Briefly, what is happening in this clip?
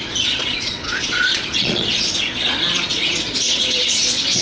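Small birds chirping busily in quick, high twitters, with a few soft thuds.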